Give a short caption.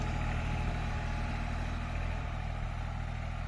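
New Holland 3630 TX tractor's diesel engine running steadily as it pulls a laser land leveler.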